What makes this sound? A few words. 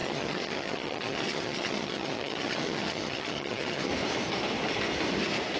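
freight train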